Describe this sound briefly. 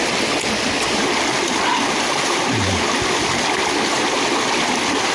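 Steady rushing of a stream flowing over rocks.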